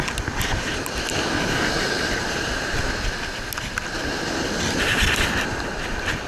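Wind buffeting the microphone over the wash of surf on the beach, with scattered small clicks and knocks from handling and a louder gust or knock about four and a half seconds in.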